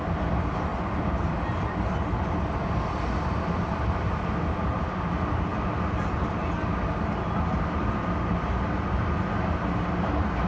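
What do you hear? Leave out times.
Inside a moving MTR M-Train metro car, running steadily through the tunnel: an even rumble of wheels on rail with a steady hum from the train's motors, unchanging in level.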